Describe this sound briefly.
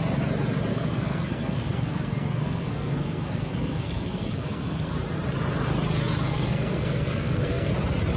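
Steady background road-traffic noise.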